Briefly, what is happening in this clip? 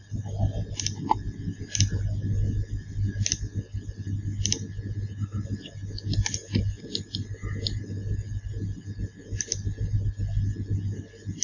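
Computer mouse button clicking, about fourteen sharp single clicks at irregular intervals, over a faint steady low hum.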